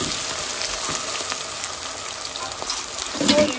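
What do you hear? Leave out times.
Sliced onions, green chillies and mint sizzling in hot oil in a nonstick kadai, stirred with a wooden spatula.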